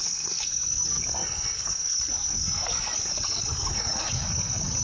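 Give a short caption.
Kayak paddling: soft paddle dips and water trickling off the blade, quiet and unhurried, under a steady high-pitched insect drone.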